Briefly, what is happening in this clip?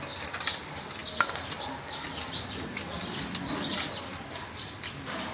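Lug nuts being spun off a Toyota Fortuner's wheel studs by hand: faint, scattered metallic clicks and clinks.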